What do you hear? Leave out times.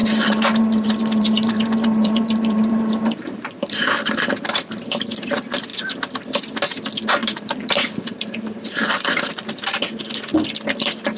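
Close-up eating sounds: chewing ramen noodles and vegetables, with a metal spoon clicking and scraping against a ceramic bowl in many short, irregular clinks.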